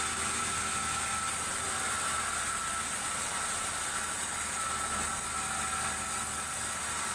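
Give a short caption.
Band sawmill running steadily.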